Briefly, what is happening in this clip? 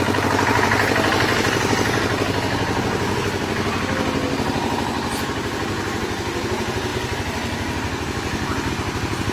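A steady engine hum runs throughout at an even pitch.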